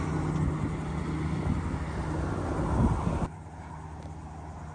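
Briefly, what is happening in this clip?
Wind buffeting the microphone in low rumbling gusts over a steady low hum.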